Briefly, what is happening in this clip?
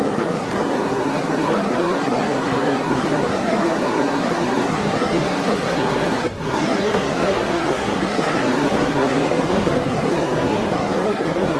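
Steady rushing of surf breaking on a beach, with wind on the microphone.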